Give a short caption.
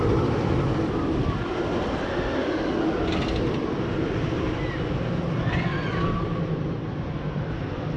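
Iron Gwazi hybrid wood-and-steel roller coaster train running through its course, a steady rumble. Riders' screams rise and fall over it again and again.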